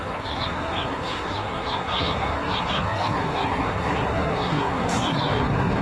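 Small birds chirping repeatedly over a low rumble that grows steadily louder as an approaching electric locomotive with freight wagons draws near, with a couple of brief hissy clicks near the end.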